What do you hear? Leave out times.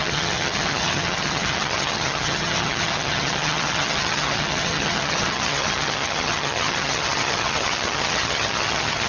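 Heavy rain falling steadily on broad banana leaves and palm fronds, a dense, even hiss. Low rumbles swell up several times underneath it.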